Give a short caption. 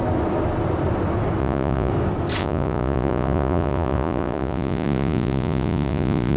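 Steady cabin noise of a Boeing 777-300ER in flight: the even rush of air and engine drone inside the fuselage.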